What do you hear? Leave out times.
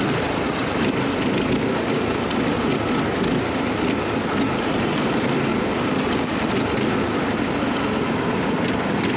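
The small single-cylinder engines of a four-engine off-road go-kart running steadily under load as it drives over rough, grassy ground.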